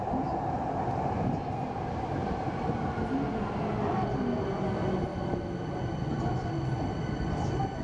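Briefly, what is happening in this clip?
Hankyu electric train pulling into the platform and slowing to a stop, with steady wheel and running rumble and a motor whine that fades as it slows.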